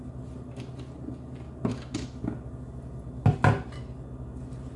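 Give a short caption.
A few light knocks and clicks of kitchenware while a potato and flour batter is being made.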